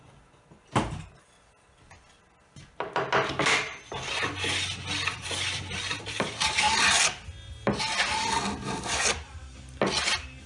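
A hand edge tool shaving glued-in mahogany slivers flush with a mahogany tabletop: repeated scraping, rasping strokes with short pauses, starting about two and a half seconds in. A single knock sounds about half a second in.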